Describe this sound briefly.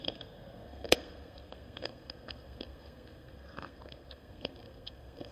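Slate pencil being bitten and chewed close to the microphone.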